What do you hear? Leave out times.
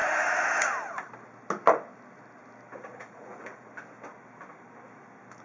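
Hot air gun blowing steadily while shrinking heat shrink tubing over a soldered wire joint.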